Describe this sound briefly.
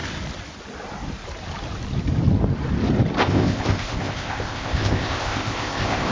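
Wind buffeting the microphone over the rush of the open sea, swelling and easing in gusts.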